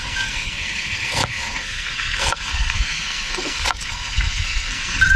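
Kitchen knife cutting through an onion onto a plastic cutting board: a few sharp single knocks of the blade hitting the board, a second or more apart, over a steady background hiss. A brief high ringing tone comes near the end.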